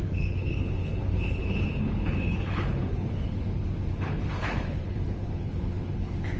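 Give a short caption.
A docked ferry unloading vehicles: a steady low diesel drone from the ship and from the truck and car driving off it down the steel ramp, with a few sharp clanks as the vehicles cross the ramp plates.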